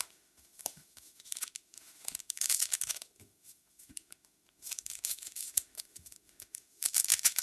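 A 2021-22 Parkhurst hockey card pack wrapper being crinkled and torn open by hand, in crackling spells, loudest about two seconds in and again near the end.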